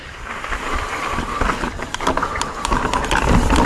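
Mountain bike rolling down a rocky dirt trail: tyres crunching over dirt and stones, with scattered sharp clicks and rattles from the bike. It gets louder as the bike picks up speed near the end.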